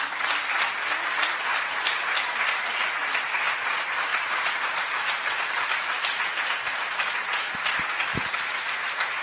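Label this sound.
applause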